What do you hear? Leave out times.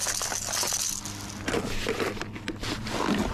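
Plastic tackle box being handled and a lure taken out.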